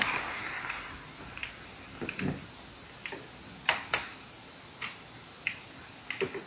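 Scattered sharp clicks and taps of hand tools and engine parts being handled during timing-chain assembly on a VW 1.4 TSI engine, about a dozen at irregular intervals.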